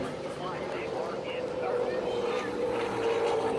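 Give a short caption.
Offshore superboat race engines droning across the water at speed, mixed with a low-flying helicopter; the drone's pitch slowly rises and falls as the craft pass.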